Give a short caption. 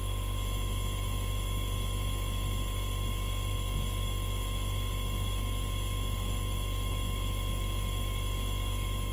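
Hermetic refrigerator compressor running as an airbrush compressor: a steady, quiet low hum as it pumps air into the tank.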